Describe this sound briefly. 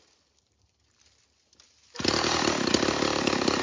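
Vintage Homelite XL-12 two-stroke chainsaw, 3.3 cubic inches, being started.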